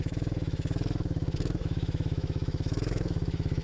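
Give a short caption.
Dirt bike engine running steadily at low revs close to the rider's helmet camera while riding slowly over sand.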